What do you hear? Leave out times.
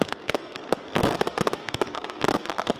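Fireworks going off in rapid, unbroken succession: a dense stream of bangs, pops and crackle as aerial effects launch from the ground and burst overhead. A few short whistles come and go over it.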